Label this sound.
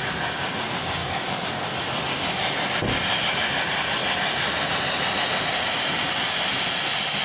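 steam locomotive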